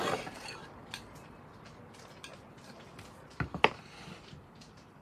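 Handling noise as a model airliner is fitted onto its display stand: a brief scraping rustle at the start, then a few small clicks and two sharp knocks about three seconds in.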